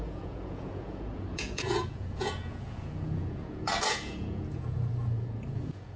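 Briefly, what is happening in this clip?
Steel spoon stirring cooked rice in a pressure cooker, with a few sharp clinks of metal on the pot's rim.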